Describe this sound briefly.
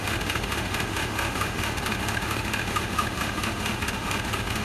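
A 1930s Fordson tractor's four-cylinder engine running steadily at idle, with an even, rapid firing beat.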